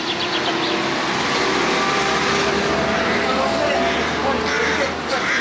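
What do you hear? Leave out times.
Steam roller and its towed living van rolling slowly over a small bridge.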